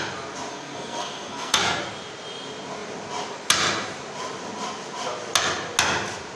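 Wooden mallet striking the handle of a chisel held upright in a piece of timber, chopping into the wood: five sharp knocks about two seconds apart, the last two close together.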